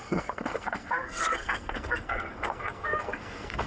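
A person laughing in short, high-pitched bursts, with several sharp knocks and snaps in between.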